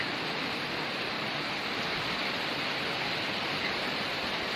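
Steady, even rushing of water: floodwater flowing and rain falling.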